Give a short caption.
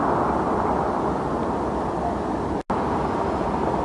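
Distant celebratory gunfire.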